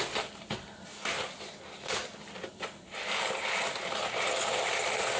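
Cardboard shells-and-cheese box being torn open with several sharp snaps. Then a longer crinkling rustle as the foil cheese-sauce pouch is pulled out of the box.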